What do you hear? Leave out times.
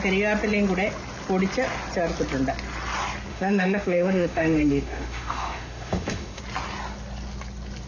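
A woman speaking in short phrases, with a spoon stirring ground-beef keema simmering in a sauce in a nonstick pan between them, and a few light clicks of the spoon against the pan.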